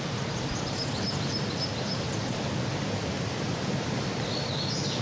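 Steady wash of a creek's flowing water, with a songbird calling twice: a quick run of short high notes in the first half, then a brief up-and-down phrase near the end.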